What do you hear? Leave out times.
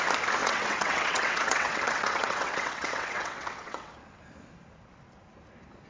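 Audience applauding.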